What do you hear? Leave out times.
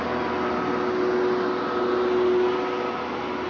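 Steady ambience of a casino-lined pedestrian street: a constant hiss and hum with several held tones that fade in and out.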